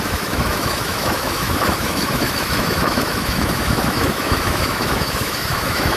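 Steady engine and road rumble of a vehicle travelling along a paved road, heard from on board.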